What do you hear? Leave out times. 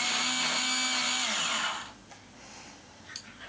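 Small electric pencil sharpener running with a coloured pencil pushed into it.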